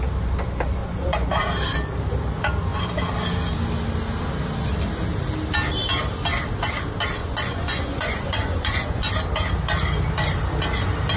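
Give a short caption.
Metal spatula clicking and scraping against a hot pan as an egg dish is stirred and fried, with sizzling underneath and a steady low rumble.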